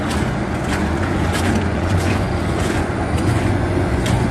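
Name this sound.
footsteps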